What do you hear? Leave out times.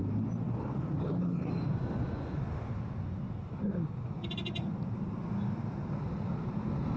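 Ride-along road noise from a Kymco SZ150 scooter creeping through congested motorcycle traffic: a steady low rumble of its engine and the surrounding motorbikes and cars that swells and eases.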